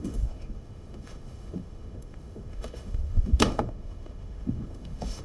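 Water lapping against a kayak's hull, a low steady wash, with scattered clicks and rustles as a freshly caught mackerel is handled. A single sharp knock just under three and a half seconds in is the loudest sound.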